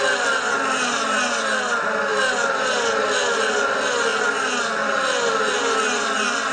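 A pack of DTM race cars with V8 engines at full noise, going by one after another. Their engine notes keep falling in pitch and overlap as each car passes.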